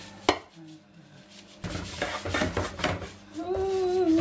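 Washing up in a kitchen sink: a soapy bottle brush and hands scrub a non-stick frying pan, with a sharp knock about half a second in, then a dense run of scraping and splashing from about two seconds on. Near the end a pitched tone is held for about a second.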